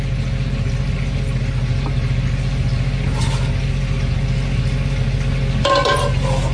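Water sloshing and dripping as washed raw chicken pieces are handled in a pot of water, over a steady low hum. A few clicks and knocks about five and a half seconds in.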